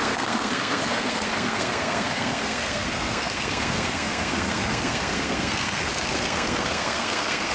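Small garden stream flowing over rocks: a steady rush of water.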